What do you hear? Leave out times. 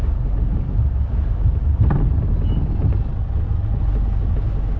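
Motor cruiser's inboard engines running at low speed while manoeuvring, a steady low rumble with a few short clicks and knocks.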